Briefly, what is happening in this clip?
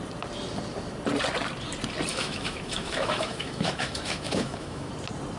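Hands splashing and swishing water in a plastic basin, with drips and a few sharp clicks.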